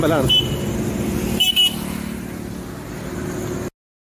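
Roadside traffic at night, with a vehicle engine humming nearby and two short horn beeps in quick succession a little under two seconds in. The sound cuts out completely for a moment near the end.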